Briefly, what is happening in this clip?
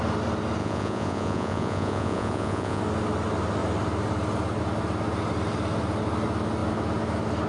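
Treadmill drive motor running a sanding belt over the treadmill's rollers: a steady hum with a fast, even pulse.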